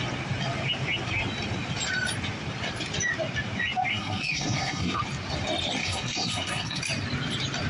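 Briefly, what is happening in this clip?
Road traffic crossing a railway level crossing: motorcycles, a bus and a heavy truck passing over the tracks.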